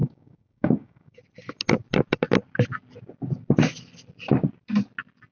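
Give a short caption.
A hand handling the webcam close up.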